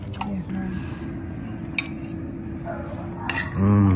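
Metal cutlery clinking and scraping on plates as food is served, with one sharp clink about two seconds in.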